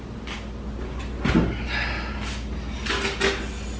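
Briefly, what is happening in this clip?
A heavy metal-framed kitchen island being wrestled upright: a string of irregular knocks and clunks as the frame and top shift and bump.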